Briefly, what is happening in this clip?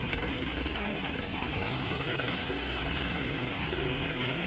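Fishing boat's engine running at idle under the motor whine of a Command X-8 electric reel winding in a hooked fish.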